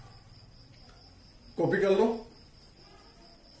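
A man's voice speaks one short phrase about two seconds in. Under it a faint, steady high-pitched tone, like an insect's continuous trill, runs throughout over a low hum.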